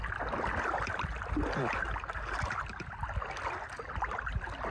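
Lake water sloshing and splashing right at the microphone as a swimmer strokes through small waves, with a low rumble and many small splashy clicks.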